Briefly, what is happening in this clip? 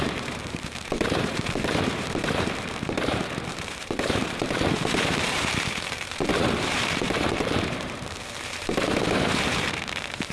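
Category 3 high-noise fireworks firing shot after shot in rapid succession: launches and loud bursts with crackle.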